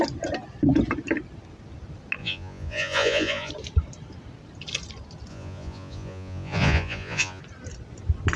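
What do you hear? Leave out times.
Water poured and splashing in short bursts from a large plastic jug, with a few light clinks of metal.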